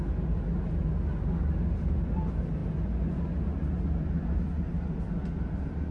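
Steady low hum inside a standing air-conditioned train coach, from its air conditioning running strong through the ceiling vents.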